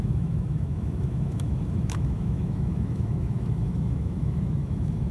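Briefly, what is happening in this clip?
Steady low rumble of in-flight cabin noise aboard a Boeing 747-400: engine and airflow noise heard from inside the economy cabin. A couple of faint clicks sound over it.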